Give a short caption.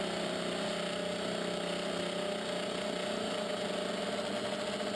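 Quadrixette 30 quadcopter's motors and propellers whining steadily in fast flight, heard from a camera carried on the craft, the whine wavering slightly in pitch as the throttle changes.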